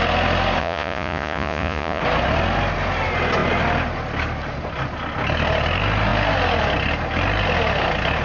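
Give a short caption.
Kubota L4708 tractor's diesel engine running under load while blading soil, with a whine whose pitch rises and falls as it works.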